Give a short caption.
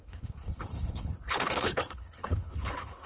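Clicks and clunks of a wooden truck camper's door latch and handle being worked.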